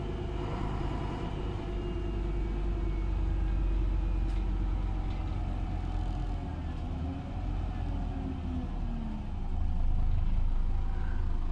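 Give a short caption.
MAN NG articulated bus heard from inside while driving.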